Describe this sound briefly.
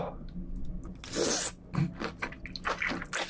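Close-miked eating of cold buckwheat noodles with marinated pork rib and radish: several long wet slurps of noodles.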